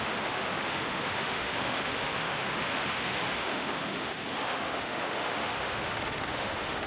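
Steady rushing wind and road noise from a moving car, recorded from a car window during driving.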